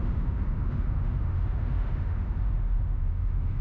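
A car driving along a city street: a steady, low engine and road rumble with no sharp knocks or changes.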